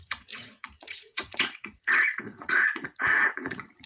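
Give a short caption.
Wet squelching and dripping of juice being fed from a toy bottle into a baby doll's mouth.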